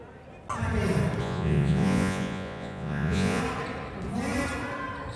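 Loud voices in a gymnasium during a basketball game, with a basketball bouncing on the court. The sound jumps suddenly in loudness about half a second in.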